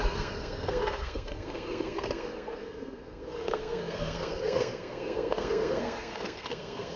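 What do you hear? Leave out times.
Skateboard wheels rolling and carving on a smooth concrete bowl, a steady rumble with a few clacks.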